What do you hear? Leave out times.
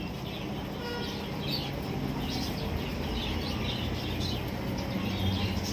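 Many small birds chirping over a steady low hum.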